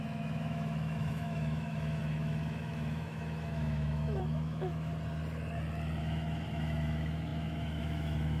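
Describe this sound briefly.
Farm tractor engine running steadily as it works a rotavator through the field, a constant low hum.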